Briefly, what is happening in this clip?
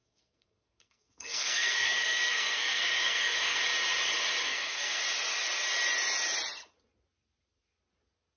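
Dyson Airwrap running with its round brush attachment: a steady rush of blown air with a thin high whine from the motor.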